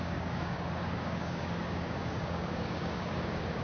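Steady background noise with a low hum underneath, holding level with no distinct events.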